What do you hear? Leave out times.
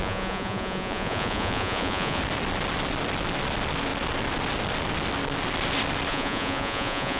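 Loud, steady rushing noise of wind and propeller on the onboard microphone of an FPV radio-control airplane in flight, with a faint motor tone that shifts up and down in pitch a few times.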